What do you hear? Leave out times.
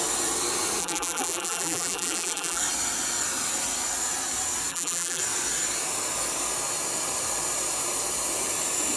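A machine running steadily with a continuous high whine, its pitch sagging and recovering slowly a few times.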